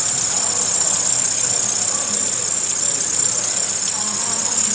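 Nissan Pathfinder's 4.0-litre V6 (VQ40DE) running steadily at idle, with a steady high hiss over the engine note.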